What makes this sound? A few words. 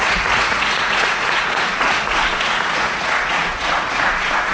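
applause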